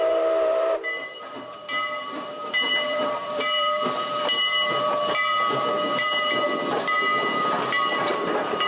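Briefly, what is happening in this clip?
Chicago & North Western No. 1385, a 4-6-0 steam locomotive, sounds its chime whistle in a long, long, short, long pattern, the grade-crossing signal. Behind the whistle, a bell rings with steady regular strokes and steam hisses. After the last blast the locomotive works off with exhaust chuffs.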